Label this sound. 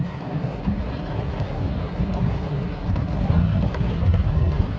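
thunderstorm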